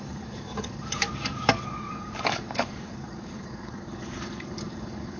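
A faint steady mechanical hum, like a running engine in the background, with a few light clicks and knocks, the sharpest a little over a second in.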